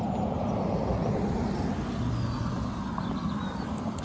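Road traffic: a vehicle passing, a steady rushing noise that swells about a second in and slowly fades.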